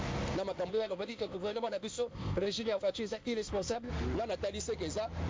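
A man talking continuously, over the low rumble of a motor vehicle, which grows stronger in the second half.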